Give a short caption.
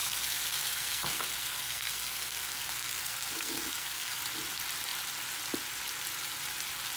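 Chicken and potato sticks sizzling steadily in a frying pan, with a few faint clicks and knocks from a utensil.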